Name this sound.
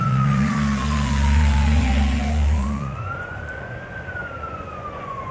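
siren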